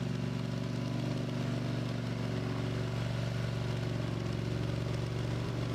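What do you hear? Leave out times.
WerkMaster Titan XT propane-engine concrete floor grinder running steadily while grinding concrete with metal diamond tooling, edging close to the wall.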